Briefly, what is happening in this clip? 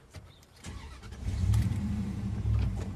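A faint click.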